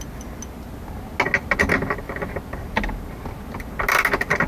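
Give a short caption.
Ratchet wrench with a 10 mm socket clicking in short runs of rapid clicks, with pauses between runs, as bolts are backed out of a car's dashboard instrument bezel.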